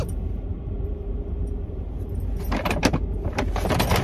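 Metal bangle bracelets jingling and clinking against each other as the arm moves, in a few quick clusters of light clinks in the second half.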